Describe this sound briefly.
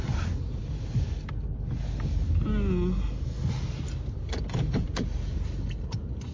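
Steady low rumble of a car idling, heard from inside the cabin, with scattered clicks and knocks.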